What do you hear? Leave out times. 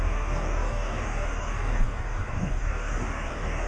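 Large marina boat-handling forklift's engine running steadily with a low hum while its raised forks hold a boat at a high rack.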